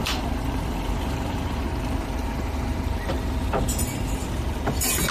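A steady low engine rumble, as of a motor running at idle, with a sharp click just after the start and a few short knocks and clicks about four and five seconds in.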